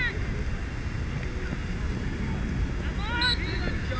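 Short, high-pitched shouts from soccer players on the field, one right at the start and another about three seconds in, over a steady low rumble of outdoor noise on the microphone.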